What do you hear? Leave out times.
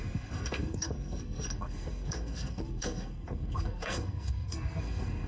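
Irregular small clicks and knocks of hands handling a fuel filter and its metal fuel-line fittings, fitting them into place, over a low steady background hum.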